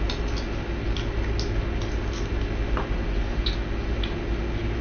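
Close-up eating sounds: wet chewing with scattered small mouth clicks and smacks, over a steady low hum.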